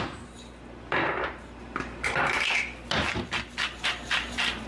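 Kitchenware knocking and clinking around a slow cooker as salt and pepper are added: several sharp knocks and clinks, with quieter clatter between.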